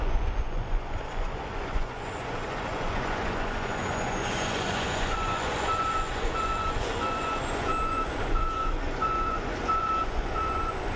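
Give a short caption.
Jet airliner engines running loud and steady, with a high turbine whine that wavers in pitch.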